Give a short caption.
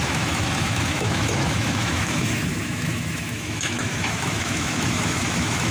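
Mushrooms and carrot sizzling as they are stir-fried in a hot oiled wok, with a spatula scraping and knocking against the wok in many sharp clinks.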